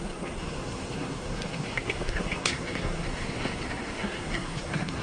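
Hot water poured in a thin stream from a kettle onto coffee grounds in the steel mesh filter of a glass pour-over coffee maker, trickling and dripping, with small splashy ticks that become busier about one and a half seconds in and one sharp click near the middle.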